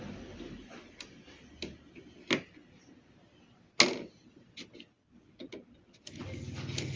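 Scattered sharp plastic clicks and knocks as the print head carriage of a Brother MFC-J3530DW inkjet printer is handled and moved by hand, the loudest knock about four seconds in. A steady low hum comes in near the end.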